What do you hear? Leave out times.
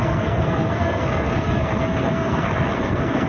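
Motorcycle riding at a steady cruising speed, its engine running under a heavy rush of wind on the microphone, with a steady whine throughout.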